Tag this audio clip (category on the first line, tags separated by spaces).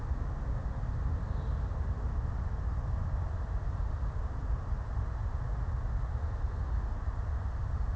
Soundscapes > Nature
raspberry-pi phenological-recording nature alice-holt-forest meadow soundscape field-recording natural-soundscape